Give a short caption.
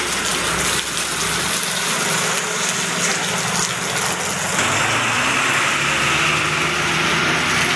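Heavy diesel trucks driving past in heavy rain: engines running, with tyres hissing through standing water on the road.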